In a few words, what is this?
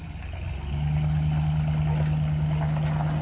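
motorhome engine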